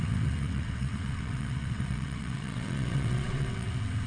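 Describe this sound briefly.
The engine of a 1986 Volvo 245 race car, heard from inside the cabin, running at a steady pitch down a straight.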